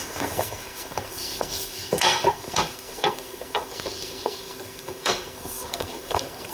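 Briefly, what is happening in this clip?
Scattered clicks and knocks of a flexible meter tail being handled and fed through the gland into a plastic consumer unit enclosure.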